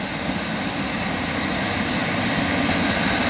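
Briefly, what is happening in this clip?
Class 150 Sprinter diesel multiple unit departing, its underfloor diesel engines working under power as it passes close by and pulls away.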